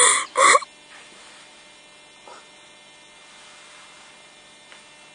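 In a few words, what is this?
sob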